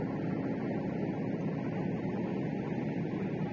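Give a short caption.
Steady drone of a cargo ship under way, heard from the open deck: a hum with a few held tones from its engine and machinery over an even rushing noise.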